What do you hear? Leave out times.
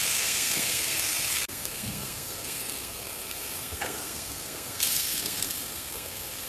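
Soy-sauce-basted corn on the cob and king oyster mushrooms sizzling on a hot iron griddle plate over a wood fire: a steady high hiss.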